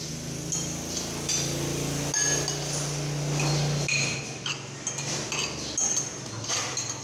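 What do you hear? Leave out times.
Metal spoons clinking and scraping against ceramic bowls as food is dished out, a dozen or so sharp clinks with a bright ring.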